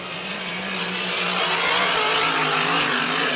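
Grand Prix-class hydroplane's supercharged V8 running flat out on a time-trial lap, the engine growing louder as the boat approaches and passes. Its note rises slightly in pitch near the end.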